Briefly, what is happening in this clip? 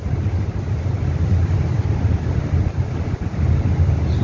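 Steady low background rumble with no voice over it.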